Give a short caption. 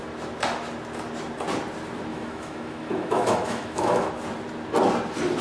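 Cardboard being cut with hand snips and handled.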